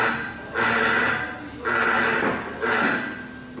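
A vibration alerter resting in a ceramic bowl buzzes and rattles against the bowl in four short bursts about a second apart. This is the pattern it gives when the four coins under the plate on the mat base all show the same colour.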